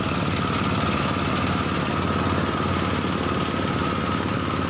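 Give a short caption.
Small engine of a portable rice thresher running steadily, driving the threshing drum as rice sheaves are fed in.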